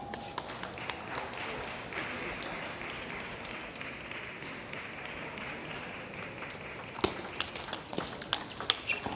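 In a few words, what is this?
table tennis ball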